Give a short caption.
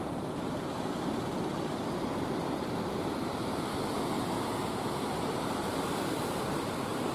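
Ocean surf breaking and washing onto the shore in a steady rush.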